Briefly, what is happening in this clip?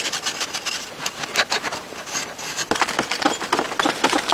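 A long digging pole striking and chipping at hard, dry earth: a quick, irregular run of sharp knocks.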